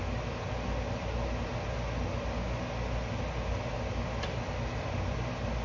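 Steady mechanical hum and hiss from background machinery, unchanging throughout, with a single brief click about four and a half seconds in.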